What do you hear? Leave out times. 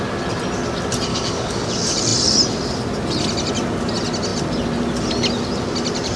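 Flock of pine siskins feeding on sunflower seed on the ground.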